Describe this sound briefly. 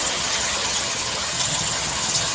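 Steady rain falling.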